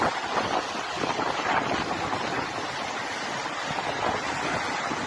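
Rushing muddy floodwater and storm surf, a steady roar of water with strong wind gusting on the microphone.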